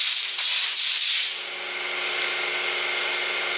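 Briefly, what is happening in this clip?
Wood lathe spinning a holly-and-epoxy bowl blank while a gouge cuts a recess into its face, scraping in uneven surges.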